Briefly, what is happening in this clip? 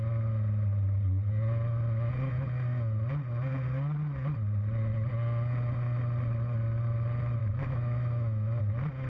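Yamaha YZ85's two-stroke single-cylinder engine running under load while trail riding, its pitch rising and falling again and again as the throttle opens and closes.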